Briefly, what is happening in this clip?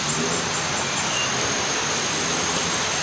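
Steady high-pitched drone of forest insects.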